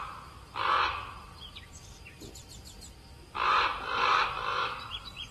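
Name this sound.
crow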